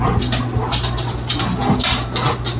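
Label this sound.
dog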